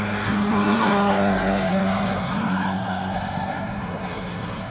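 A propeller aircraft flying past: its engine note swells to its loudest about a second in, then falls in pitch and fades as it passes.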